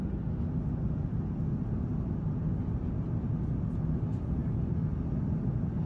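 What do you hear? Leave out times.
Steady cabin noise of an Airbus A350-900 airliner in flight, heard from an economy window seat: an even low rumble of engines and airflow.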